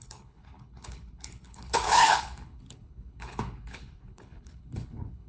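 Paper rustling and light taps as greeting cards and envelopes are handled and packed by hand, with a louder rustle lasting under a second about one and a half seconds in.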